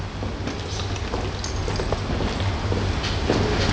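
Steady low hum and room noise of a large hall's sound system, with a few faint footsteps on the stage boards.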